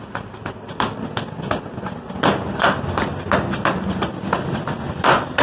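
Irregular sharp clicks and taps, about three a second, loudest a little over one and a half seconds in and near the end: gloved hands moving and tapping close to the microphone.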